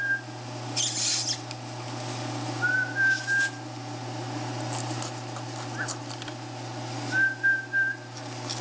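Emu chicks whistling from inside their pipped eggs: three short runs of thin whistled peeps, one at the start, one about two and a half seconds in and one near the end, over the steady hum of the hatcher's fan. A brief scratchy rustle about a second in.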